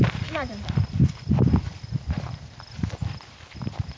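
Footsteps and rustling through tall dry grass and brush: irregular soft thumps with a few sharp snaps, after a child's brief call at the start.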